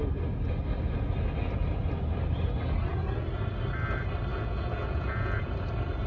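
Three short buzzy bursts of Emergency Alert System end-of-message data tones, about a second and a half apart, coming over AM radio through the car's speakers. A steady low rumble and hiss runs underneath.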